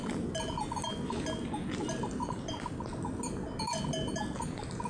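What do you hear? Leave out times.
Bells on grazing sheep clinking irregularly, short metallic notes now and then.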